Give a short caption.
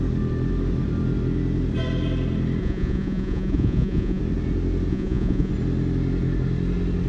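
Sport motorcycle's engine idling steadily close under the rider.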